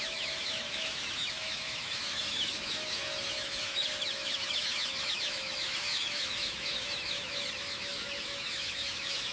Garden of Remembrance, London Borough of Lewisham, London, UK - Thousand strong Ring-necked Parakeet Roost with Plane
The Hither Green Cemetery is under the flight path into Heathrow airport. There is hardly a break in the aircraft that pass overhead. The planes are loud but so are the Parakeets. The rain is inaudible in comparison.